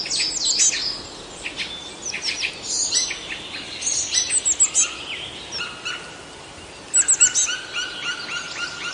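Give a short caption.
Several songbirds chirping and singing together, a dense chorus of quick high chirps, trills and whistles.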